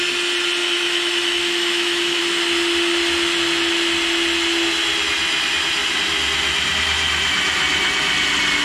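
Electric drill with a quarter-inch bit running steadily while boring through the sheet-steel bottom of a 55-gallon drum. The motor tone holds steady, sags slightly in pitch toward the end, then cuts off abruptly.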